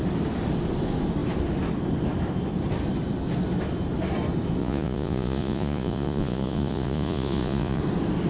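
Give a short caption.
Jet engines of a four-engine Boeing 747 freighter on final approach, running as a steady noise with sweeping tones as the aircraft draws near.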